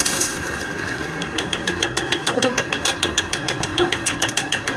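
Metal lathe running with a steady hum while turning down a welded repair on a truck transmission input shaft. From about one and a half seconds in, the cut adds a fast, even clicking, about seven clicks a second.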